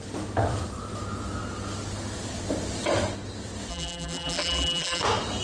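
Light kitchen clatter: about five clinks and knocks of hard objects, the loudest cluster near the end, some followed by a brief metallic or glassy ring, as a countertop is being wiped down.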